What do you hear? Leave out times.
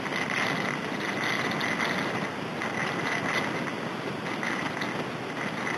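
Water noise picked up by a small camera taped to a swimming Adelie penguin's back.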